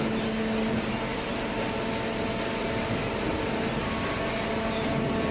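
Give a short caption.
Automatic hydraulic baler running.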